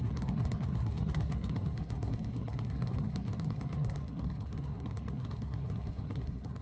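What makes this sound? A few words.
motorcycle engine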